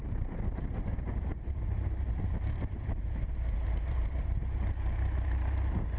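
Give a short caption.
Bearhawk light aircraft's piston engine and propeller running at low power while the plane taxis on grass, a steady loud drone.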